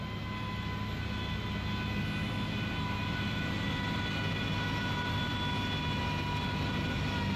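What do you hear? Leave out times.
Heavy dump truck's diesel engine working in deep mud.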